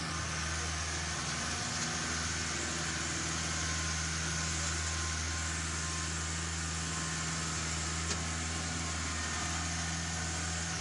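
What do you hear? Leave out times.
A steady, low engine-like hum with an even hiss over it, unbroken throughout.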